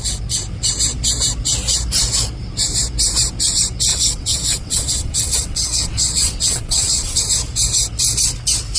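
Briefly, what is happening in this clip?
Rapid, pulsing high-pitched trilling of night insects, loud and steady throughout, over a low hum.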